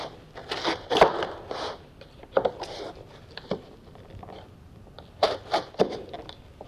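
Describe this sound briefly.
A utility knife cutting through the adhesive that holds a Tesla Model X HEPA cabin filter in its plastic housing, to loosen the filter. Irregular scraping and crackling from the blade, the filter media and the plastic frame as the housing is handled, with scattered sharp clicks.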